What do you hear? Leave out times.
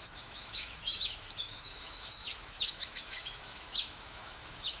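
Ducklings peeping faintly.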